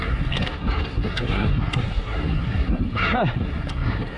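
Wind buffeting the microphone while mountain bike tyres and the bike rattle over a rough dirt trail at speed, with many small knocks. A short grunt from the rider comes about three seconds in.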